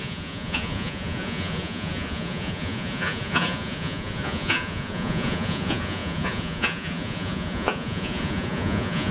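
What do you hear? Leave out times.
Sliced vegetables sizzling in a hot wok as they are stir-fried.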